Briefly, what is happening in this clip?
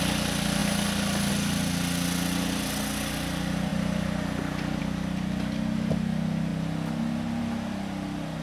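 Small engine of a ride-on backyard locomotive running steadily while it hauls a loaded car, its pitch rising and falling slightly.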